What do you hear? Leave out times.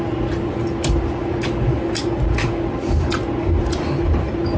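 A person eating seafood boil with their hands: chewing and lip smacks, with about a dozen short, sharp clicks spread unevenly through, over a steady low hum.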